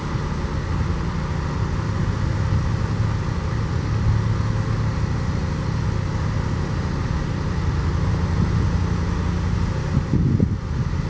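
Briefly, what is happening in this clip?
Road traffic: cars driving past with a steady low rumble of engines and tyres.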